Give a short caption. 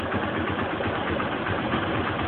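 Hero Honda Hunk's single-cylinder four-stroke engine idling steadily.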